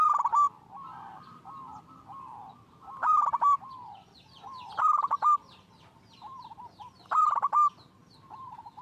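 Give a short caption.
Zebra dove (perkutut) singing.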